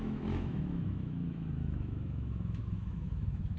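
Small motorbike engine running close by, its pitch wavering up and down a little. The sound cuts off abruptly just before the end.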